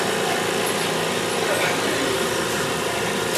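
Steady hum of a body-weight-supported treadmill running during assisted walking.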